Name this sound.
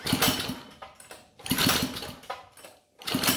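pull starter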